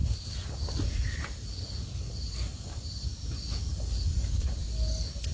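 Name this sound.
cricket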